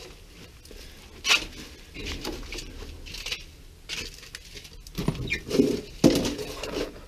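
An old refrigerator being opened by hand: scuffing and rustling as it is approached, then its door pulled open with a cluster of knocks and rattles a couple of seconds before the end.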